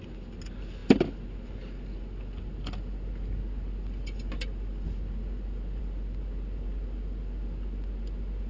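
A vehicle door clunks once about a second in, followed by a steady low rumble that drops away near the end.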